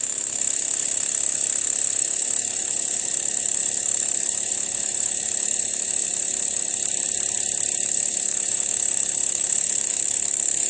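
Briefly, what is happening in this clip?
Miniature three-cylinder brass steam engine running fast on compressed air: a steady high hiss over a hum.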